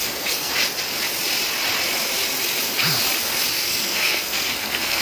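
Compressed-air blow gun blowing a steady stream of air over a wet-sanded paint panel to dry it before the base coat.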